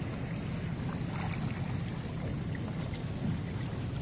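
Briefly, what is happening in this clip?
Boat engine running steadily at low speed, a constant low hum, with wind noise on the microphone over it.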